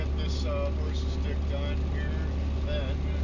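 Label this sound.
pickup truck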